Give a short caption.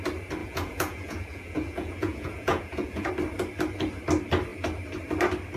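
Pişi dough frying in a pan of hot oil, crackling with irregular small pops over a steady low hum.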